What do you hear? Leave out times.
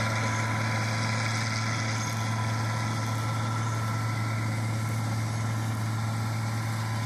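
John Deere 630 combine harvester's 95 hp Perkins diesel engine and threshing machinery running steadily under harvesting load: a continuous low drone with a strong steady hum.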